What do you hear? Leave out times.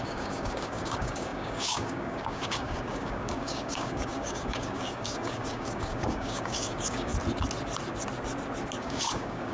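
An eraser rubbing pencil lines off drawing paper, faintly, with scattered light ticks and taps as the paper shifts under the hands.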